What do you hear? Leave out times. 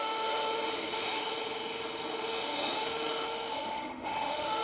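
Bent-shank hollowing tool cutting the inside of a spinning Russian olive bowl on a wood lathe.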